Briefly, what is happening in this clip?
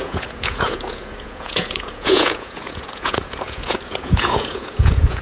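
Close-miked eating sounds: a person chewing chicken curry and rice.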